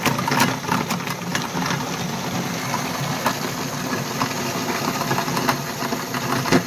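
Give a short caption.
Meat grinder running steadily as its auger crushes a bar of soap and forces the flakes through the cutting plate.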